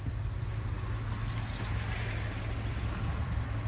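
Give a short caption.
2013 Ford Super Duty pickup's engine idling with a steady low rumble.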